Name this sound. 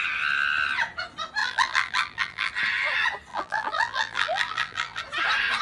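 laughter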